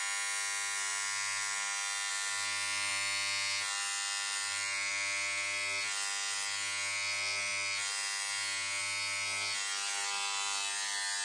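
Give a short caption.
Pneumatic air scribe buzzing steadily as its needle chips away the shale matrix around a trilobite fossil. It switches on abruptly and runs without a break.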